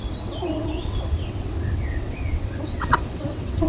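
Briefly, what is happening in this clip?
Laying hens clucking.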